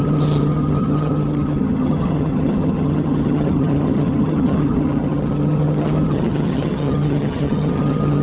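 Kawasaki Ultra 310 LX jet ski's supercharged four-cylinder engine running at cruising speed, a steady engine note over a rush of water and wind. About two-thirds of the way through, the note drops and wavers as the craft slows.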